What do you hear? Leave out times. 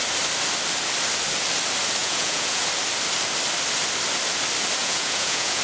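Mountain creek swollen with spring runoff, rushing over small waterfalls and rocky cascades: a loud, steady rush of water, its tone shifting a little a few times.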